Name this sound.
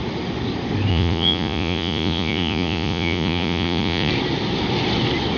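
outdoor ambience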